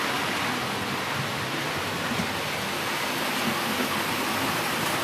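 00 gauge model trains running on the layout, giving a steady rushing hiss of wheels on the rails and electric motors.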